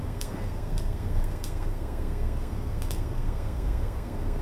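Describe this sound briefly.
Scattered clicks of a computer mouse and keyboard, about seven short sharp clicks at irregular intervals, over a faint low hum.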